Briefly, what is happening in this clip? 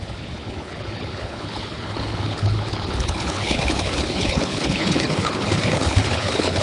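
OO gauge model train running past on the layout track.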